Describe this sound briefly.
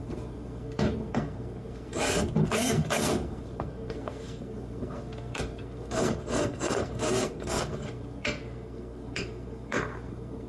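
Screws being driven into the gas range's metal frame, in short bursts of scraping and clicking with pauses between. The screws are run in but not fully tightened, so the parts can still be shifted into line.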